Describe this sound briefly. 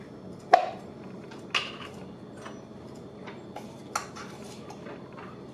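Metal measuring spoons clinking and knocking against a baking powder can and a stainless steel mixing bowl as baking powder is measured out. Scattered short clinks.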